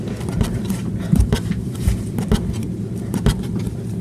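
Light, irregular clicks and taps of Lego pieces being handled against a wooden tabletop, a handful of sharp ones spaced about a half second to a second apart.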